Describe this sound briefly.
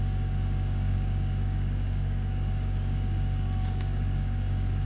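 Kioti 3510 compact tractor's diesel engine running steadily at a constant speed, driving the hydraulics of a tractor-mounted log splitter while a round is split.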